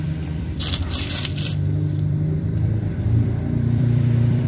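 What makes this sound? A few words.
metal clanking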